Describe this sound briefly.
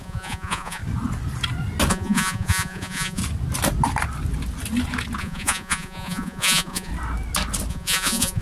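Irregular clicks and taps of metal and plastic parts being handled as a Bosch angle grinder's gear head and screws are refitted.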